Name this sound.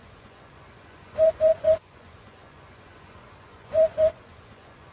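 hoopoe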